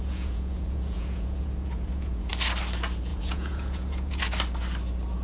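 Pages of a paper game instruction booklet being turned and handled, a few soft rustles over a steady low electrical hum.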